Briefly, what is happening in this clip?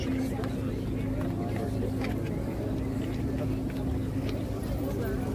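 Hearse engine idling with a steady low hum, under the indistinct chatter of people standing nearby.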